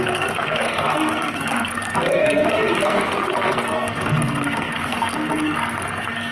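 Water running from a water dispenser's push-lever tap into a glass as it fills.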